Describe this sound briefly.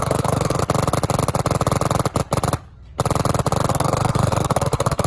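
2004 Angel electropneumatic paintball marker speed-shot on semi-auto.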